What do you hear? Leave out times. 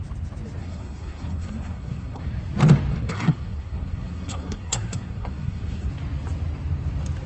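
A few sharp clicks and knocks of a pump plier being fitted to and gripping an oil filter housing cap to tighten it.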